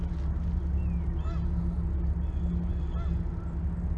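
A few short honking calls from geese over a steady low hum.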